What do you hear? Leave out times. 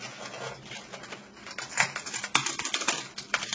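A knife and hands working at a hardened block of sponge-like foam: irregular scraping, crunching and clicking.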